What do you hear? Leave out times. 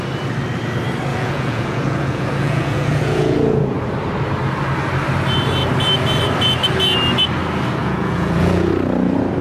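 A steady stream of motorcycles riding past one after another, their engines running in an unbroken mix whose pitch rises and falls as each bike goes by.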